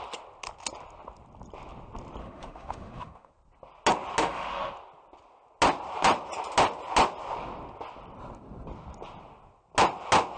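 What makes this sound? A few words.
handgun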